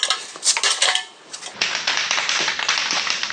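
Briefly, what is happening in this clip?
Sharp metallic clinks and clanks as a metal wheel cover is pried off an RV's rear dual wheel, a few of them ringing briefly.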